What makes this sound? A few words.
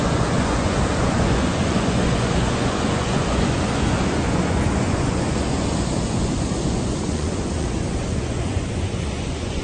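waterfall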